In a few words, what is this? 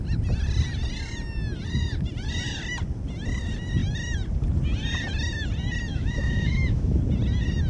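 seabird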